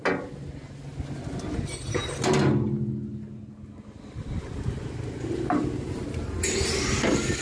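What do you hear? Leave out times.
Metal knocks and clatter from an excavator's steel toolbox and body.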